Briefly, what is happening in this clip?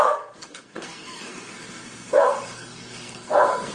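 Pet dog barking excitedly several times in short separate barks, over a steady low hum.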